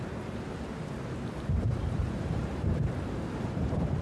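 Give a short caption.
Heavy rain falling steadily, with thunder rumbling several times.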